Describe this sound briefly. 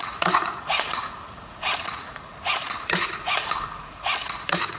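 S&T G36C Sportsline airsoft electric gun firing single semi-automatic shots, each a sharp crack from the gearbox and piston.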